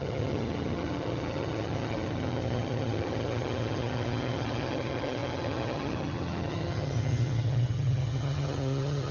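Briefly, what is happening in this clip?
Turbocharged VW 07K 2.5-litre inline five-cylinder on a chassis dyno, doing a full-load pull to 7,000 rpm on low wastegate boost. It holds steady revs.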